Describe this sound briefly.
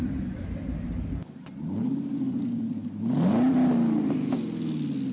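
Chevrolet Corvette C6 V8 idling with a steady burble.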